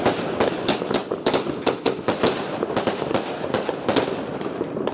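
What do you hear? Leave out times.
Fireworks going off in a rapid, unbroken barrage.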